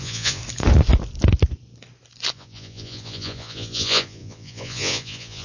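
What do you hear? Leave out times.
Foil Pokémon booster pack wrappers crinkling and being torn open by hand.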